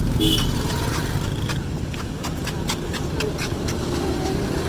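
Steady low rumble of street traffic, with a run of light ticks in the middle.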